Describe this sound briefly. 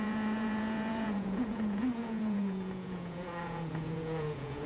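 Audi RS5 DTM race car's V8 engine at full throttle, heard inside the cockpit.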